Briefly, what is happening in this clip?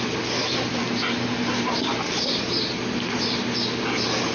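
A dog playing tug of war with a rope toy: short, irregular scuffles and snuffles, over a steady low hum.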